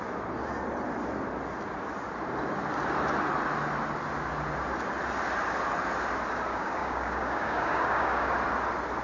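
Steady outdoor background noise of distant road traffic, swelling slightly a couple of times.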